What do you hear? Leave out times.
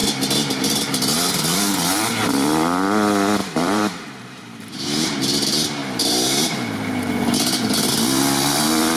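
1987 Suzuki LT500R Quadzilla's 500 cc single-cylinder two-stroke engine with an FMF Fatty pipe, revved hard under acceleration. There are three runs, each with the pitch climbing up through the gears, and the engine falls quieter between them.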